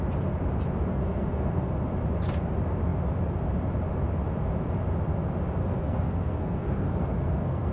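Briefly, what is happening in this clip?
Steady low cabin drone of an Embraer E195 airliner in flight: its twin GE CF34-10E turbofans and the airflow, heard from inside the cabin.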